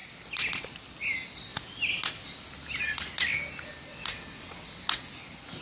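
Dry spiny conifer branches crackling as a match flame catches them: about seven sharp snaps at irregular intervals. A steady high insect drone runs behind.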